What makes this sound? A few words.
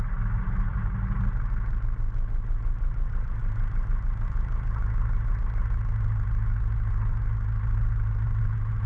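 aircraft engine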